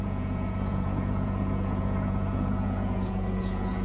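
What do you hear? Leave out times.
Kubota BX23S tractor's three-cylinder diesel engine idling steadily.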